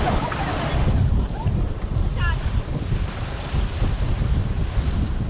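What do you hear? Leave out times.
Strong wind buffeting the microphone of a camera mounted on an open vehicle: a dense, deep rumble that swells and dips in gusts.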